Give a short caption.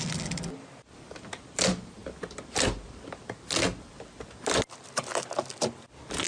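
Hands kneading, poking and pressing slime in several short clips. The slime gives stretches of dense sticky crackling and rows of quick, sharp popping clicks, with brief quiet gaps between.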